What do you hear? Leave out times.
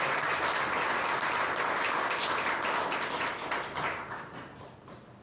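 Small audience applauding in two rounds.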